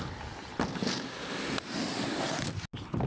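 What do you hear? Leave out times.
Skateboard wheels rolling on concrete, with sharp clacks and knocks of the board hitting the ground and ramps several times.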